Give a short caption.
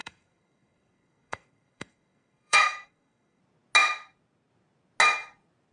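Two metal pans knocked together: a few light taps.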